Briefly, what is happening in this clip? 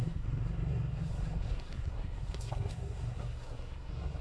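A vehicle engine running steadily, heard as a low drone.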